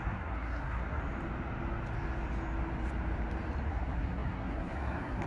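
Steady low rumble of distant road traffic, even throughout with no single event standing out.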